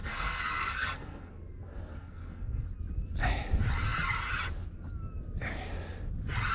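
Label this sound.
fishing reel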